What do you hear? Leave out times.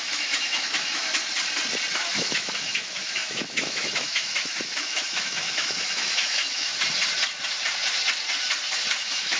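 Steam traction engine running with steam hissing, driving a large circular saw bench as its blade rips steadily along a log.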